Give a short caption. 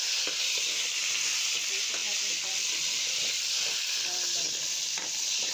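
Cut carrots frying in hot chicken oil in a metal wok: a loud, steady sizzle that sets in suddenly as the vegetables hit the oil, with occasional light scrapes of a spatula stirring.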